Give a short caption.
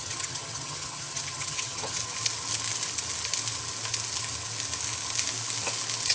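Diced vegetables sizzling steadily as they fry in a pan, with scattered light taps of a knife chopping garlic on a wooden cutting board and a steady low hum underneath.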